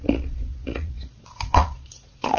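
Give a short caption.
A person chewing and biting a crunchy food close to the microphone.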